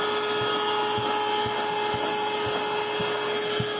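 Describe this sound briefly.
Vacuum cleaner running steadily with a high whine while its wand and hose suck dirt from car carpet.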